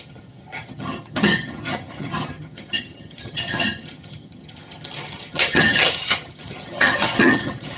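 Dishes and bowls clattering and clinking as they are handled, in several bunches of sharp knocks, the loudest about one and a half seconds in and again near the end.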